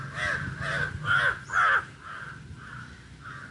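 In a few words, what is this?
bird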